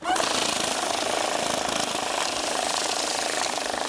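Electric banknote counting machine running a stack of bills through: a loud, fast rattling whir that starts abruptly just after the beginning and cuts off suddenly near the end.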